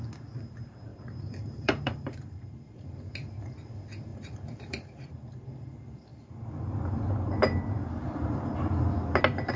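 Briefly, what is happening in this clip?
Metal fork and knife clinking and scraping against a ceramic dish while cutting food, in short, irregular clicks.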